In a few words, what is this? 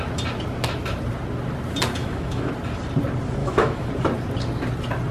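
handling noise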